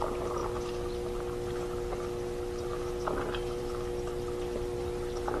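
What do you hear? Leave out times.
Paint reducer squeezed from a dropper-tip bottle into a plastic mixing cup of paint, trickling and splashing in short irregular spurts. A steady faint hum runs underneath.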